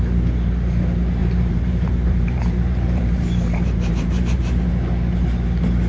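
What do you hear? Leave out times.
Steady low hum of a household appliance or electrical device in a room.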